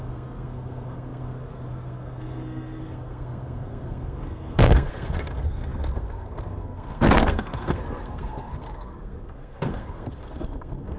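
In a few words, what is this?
car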